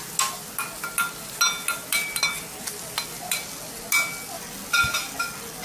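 Metal spatula tapping and scraping on a teppan iron griddle: about a dozen sharp, irregular clinks that ring briefly. Under them is the steady sizzle of cabbage-and-octopus batter cooking on the hot plate.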